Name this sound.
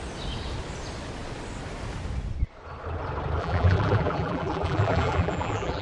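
car engine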